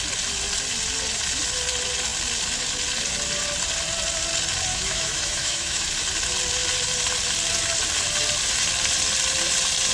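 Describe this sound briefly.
Water jets of an illuminated dancing fountain spraying up and splashing down onto wet paving.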